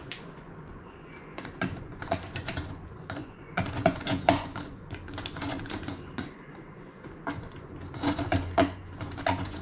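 Typing on a computer keyboard: two flurries of quick key clicks, the first starting about one and a half seconds in and the second about seven seconds in.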